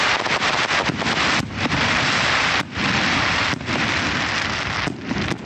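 Fireworks going off overhead: a loud, continuous crackle and rumble of bursting shells, briefly dipping a few times.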